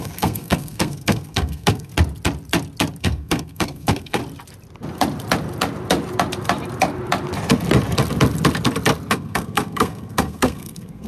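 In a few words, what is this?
hammer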